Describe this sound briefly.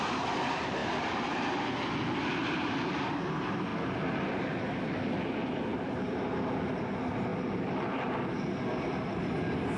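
Jet noise from four F/A-18 Hornets flying in diamond formation, their twin turbofan engines making a loud, steady roar.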